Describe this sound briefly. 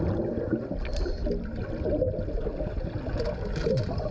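Sea water sloshing and gurgling, a dense rushing sound with occasional clicks, in several pieces cut together.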